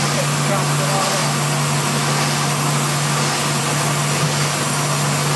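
Steady factory-floor din from plastics molding machinery: a constant low hum under a continuous broad wash of machine noise, with no break or change.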